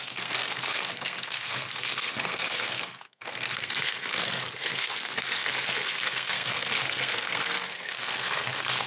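Small plastic sachets of diamond-painting drills crinkling and rustling as they are handled and sorted by hand. The sound cuts out completely for a moment about three seconds in.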